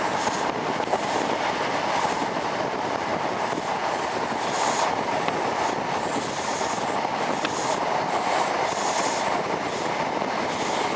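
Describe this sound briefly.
High Speed Train coach running at speed, heard at an open window: steady rushing wind and wheel-on-rail rumble with rapid clicks of the wheels over the track.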